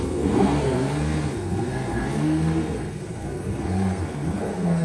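Kawasaki 650 two-stroke engine of a small aluminium jet boat, revving up and down repeatedly as the boat runs off across the river, fading as it goes.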